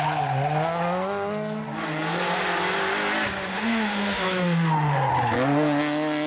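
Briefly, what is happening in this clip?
Renault Clio R3 rally cars' 2.0-litre four-cylinder engines revving hard through the gears, the pitch climbing and dropping again and again with the shifts and the braking for corners. Several cars pass one after another, with tyres squealing at times.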